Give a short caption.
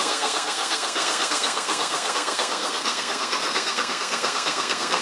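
LNER Class A4 4464 'Bittern', a three-cylinder streamlined steam locomotive, working a train away from a station, its exhaust beating in a fast, even rhythm over the running noise of the carriages on the rails. It is heard from an open carriage window a few coaches back.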